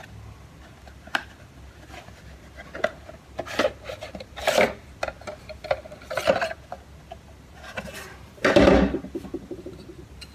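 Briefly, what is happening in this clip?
A plastic reel of Scotch 222 reel-to-reel tape being slid out of its case and handled: scattered rubbing, scraping and light plastic clacks.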